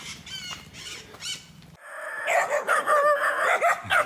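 Birds chirping in short calls, then about halfway through a run of loud, wavering yelps and whines from dogs.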